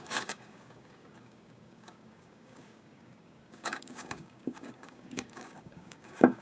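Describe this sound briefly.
Cardstock rustling and crinkling as hands fold, press and tape a white paper milk-carton box.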